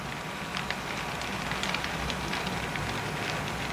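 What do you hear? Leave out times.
Model freight train rolling slowly on the layout: irregular light clicks of the cars' wheels over rail joints and turnouts over a low motor hum.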